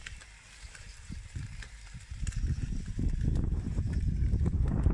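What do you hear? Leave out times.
Radio-controlled bulldozer model with 3D-printed plastic track links crawling over wet grass and dirt.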